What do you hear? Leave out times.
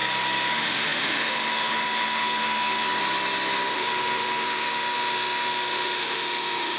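Hoover commercial upright vacuum cleaner running steadily as it is pushed over carpet: a constant motor whine over a high hiss of rushing air.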